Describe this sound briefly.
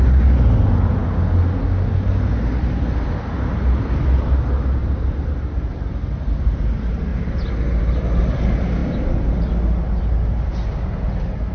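A vehicle's steady low rumble.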